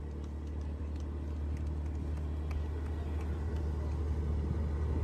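Boat engine running with a steady low drone that grows gradually louder.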